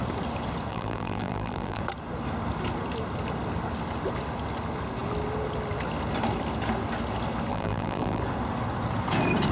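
A passenger ferry's engine running steadily while it lies at the landing stage, with one sharp click about two seconds in.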